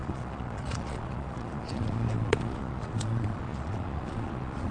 Part one of soundwalk in Woodland Park for World Listening Day in Seattle Washington.